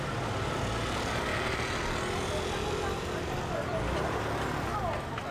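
Street traffic with a motor scooter's engine running as it passes, and people's voices in the background.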